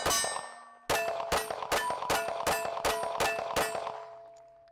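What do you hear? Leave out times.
Live Free Armory AMP 9mm pistol fired in a string of about eighteen shots: four spaced out.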